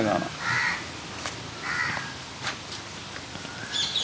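Two short, faint bird calls about a second and a half apart, after a man's voice trails off at the start.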